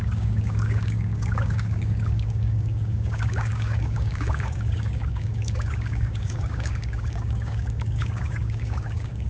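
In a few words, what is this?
motorboat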